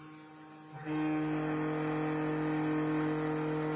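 Desktop CNC router milling a copper-clad circuit board: the spindle and stepper motors run with a steady hum. About a second in it gets much louder as the bit cuts along the board, then holds a steady, even whine.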